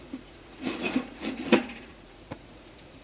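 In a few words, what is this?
clicks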